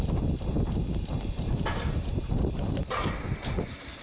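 Wind buffeting the camcorder's microphone in irregular low rumbles, with a few sharp knocks about three seconds in.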